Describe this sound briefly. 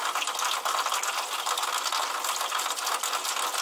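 Water running from a drainpipe outlet and splashing into a puddle: a steady, dense spatter of many small rapid splashes.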